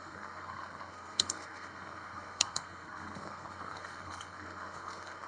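Computer mouse clicking twice in quick pairs, about a second apart, over a faint steady hiss.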